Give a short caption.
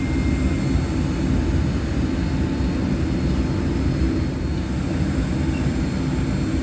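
Steady low rumble of a Boeing 787 airliner's cabin noise.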